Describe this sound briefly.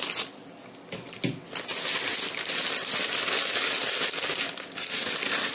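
Grey plastic postal mailer bag crinkling and rustling as it is cut with scissors and torn open by hand.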